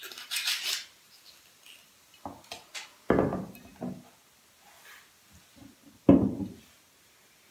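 Sparkling wine poured into a wine glass with a brief fizzing hiss, then several knocks and clinks of a glass wine bottle being set down and shifted on a table, the loudest knock about six and a half seconds in.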